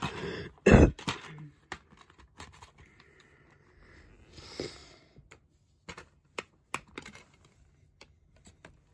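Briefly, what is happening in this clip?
Plastic DVD case being handled, opened and shut.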